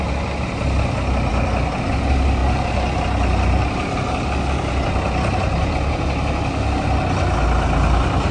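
Diesel engine of a Tata tipper truck running at low speed as the truck pulls slowly forward, a steady low rumble.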